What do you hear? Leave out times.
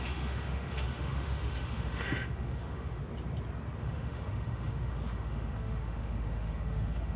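Sumitomo SH350 hydraulic excavator's diesel engine running steadily.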